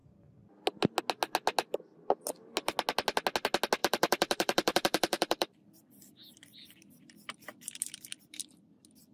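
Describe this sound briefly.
Aerosol spray paint can being shaken.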